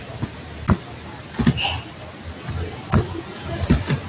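About half a dozen faint, sharp computer mouse clicks at irregular spacing against near silence, the loudest about three seconds in.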